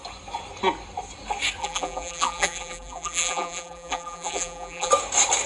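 Scattered light clicks and taps of a small plastic cup and coconut shell being handled by a baby monkey, with a few short squeaks near the end.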